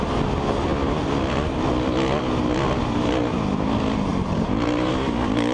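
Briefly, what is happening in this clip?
Enduro dirt bike engine revving hard at racing speed.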